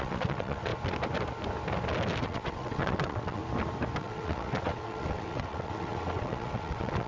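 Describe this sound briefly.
Motorboat engine running steadily, with wind buffeting the microphone.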